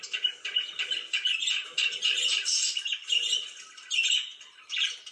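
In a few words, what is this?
budgerigar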